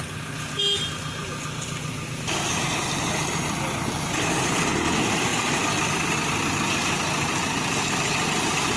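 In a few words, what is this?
backhoe loader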